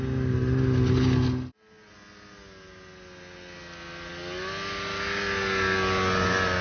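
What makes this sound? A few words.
snowmobile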